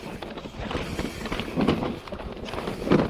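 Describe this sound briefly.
Mountain bike descending a rough dirt-and-rock trail: tyres rolling and crunching over dirt, roots and stones, with the bike clattering over the bumps in an uneven run of knocks and surges.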